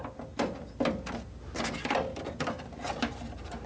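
Irregular clicks and taps of a SATA data cable being handled and plugged into its connector inside a desktop PC tower's metal chassis.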